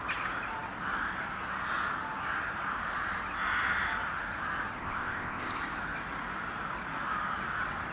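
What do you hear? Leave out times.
A flock of crows cawing, many calls overlapping into a continuous chorus.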